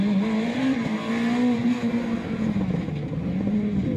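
Rally car engine running hard as the car drives past, its pitch climbing in the first second, holding high, then dipping and rising again twice as the driver works through the revs.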